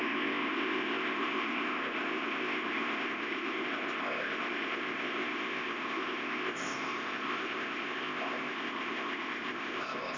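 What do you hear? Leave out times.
Loud, steady machinery noise of a ship's engine room, an even wash of sound with a faint steady tone running under it, unchanged throughout.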